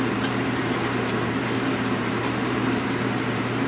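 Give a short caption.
A utensil stirring a flour-and-butter roux as it browns in a pan, with scattered clicks against the pan, over a steady hum.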